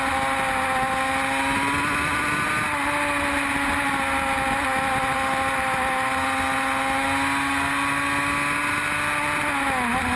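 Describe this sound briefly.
Racing motorcycle engine at speed, heard from a camera mounted on the bike.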